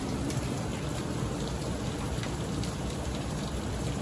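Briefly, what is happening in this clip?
Heavy rain falling steadily.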